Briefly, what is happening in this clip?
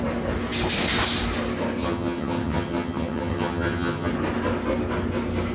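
Dog sounds.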